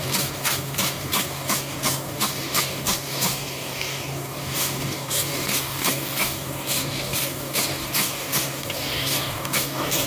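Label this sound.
spray bottle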